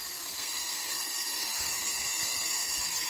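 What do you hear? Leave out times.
Compressed air at about 100 psi rushing through a Stedlin quiet plug, Milton universal coupler and flowmeter at about 29.5 CFM: a loud steady hiss.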